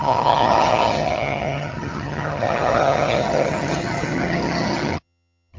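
A heavy cargo truck and a tour bus passing close by: continuous engine and tyre noise, loudest about half a second in, which cuts off suddenly near the end.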